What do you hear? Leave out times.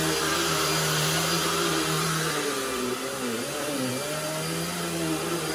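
Dirt Devil Vision Wide Glide upright bagless vacuum cleaner running on carpet, pushed back and forth.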